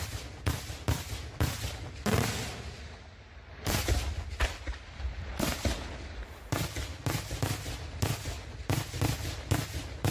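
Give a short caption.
Daytime fireworks.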